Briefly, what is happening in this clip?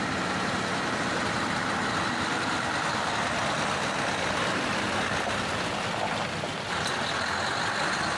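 Scania R620 truck's V8 diesel engine idling with a steady hum.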